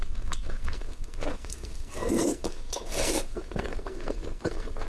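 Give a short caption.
Close-miked chewing of sticky brown-sugar glutinous rice cake (ciba), with continuous wet mouth clicks and smacks.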